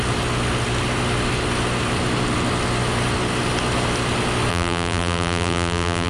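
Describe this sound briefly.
Off-road go-kart engine running steadily as the kart drives along a dirt road, heard from on board. The pitch holds even, with no revving up or down.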